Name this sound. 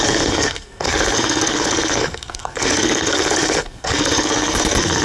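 gel blaster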